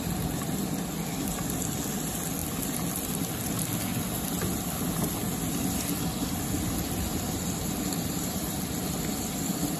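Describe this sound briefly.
Rockfish fillets and diced onion sizzling in oil in a frying pan on a camp stove, a steady sizzle with a few light clicks from time to time.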